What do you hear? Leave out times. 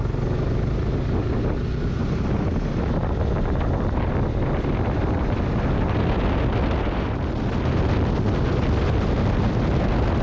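Wind buffeting the microphone of a moving motorcycle: a steady, loud rush with a low rumble of engine and road noise underneath.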